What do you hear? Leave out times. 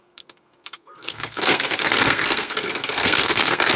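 Plastic MRE packaging being crinkled and torn while pouches are handled and opened for the flameless ration heater. The rustling comes in a few long spells.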